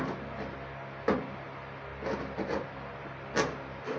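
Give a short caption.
Screwdriver scraping and jabbing at a small cardboard box to cut it open.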